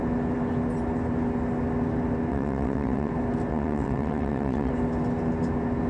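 Airplane cabin noise in flight: the engines and airflow make a steady drone with a constant low hum.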